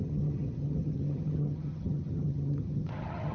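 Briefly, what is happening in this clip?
Wind buffeting the camcorder microphone in gusts.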